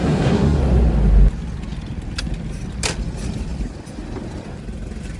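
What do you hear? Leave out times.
Diesel engine of a small Toyota pickup truck running while driving, heard from inside the cab.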